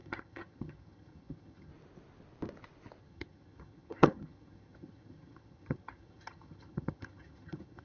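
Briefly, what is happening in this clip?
Irregular clicks, taps and knocks of hands working small machine screws into a plastic headset shell with a screwdriver.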